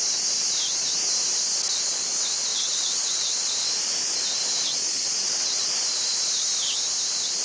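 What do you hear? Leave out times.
Dustless (wet abrasive) blaster nozzle spraying a jet of water and abrasive onto a valve cover: a steady, high hiss that never breaks.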